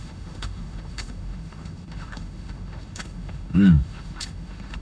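A man chewing a big mouthful of sandwich, with faint wet smacks and clicks of the mouth over a steady low hum. About four seconds in, a loud appreciative "mm" hum that falls in pitch.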